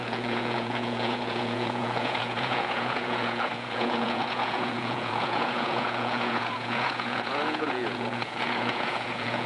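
Electrical arc burning on a power line at a utility pole: a steady buzzing hum with a constant crackle, the sound of a line shorting out and burning.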